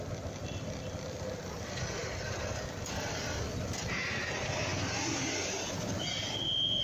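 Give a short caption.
A motorcycle engine running and road noise while riding through truck traffic, the engine pitch rising and falling with the throttle.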